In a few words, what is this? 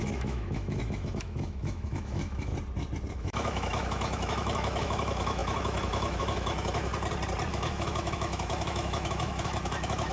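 outboard motor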